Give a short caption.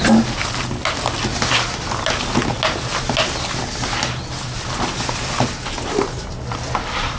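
Hands kneading crumbly, freshly moistened cornmeal dough in a plastic bowl: a steady crumbly rustling and squishing with many small clicks and knocks.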